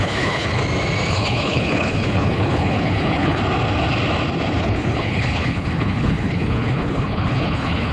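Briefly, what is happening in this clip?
Airbus A320's two CFM56 turbofan engines spooling up to takeoff thrust.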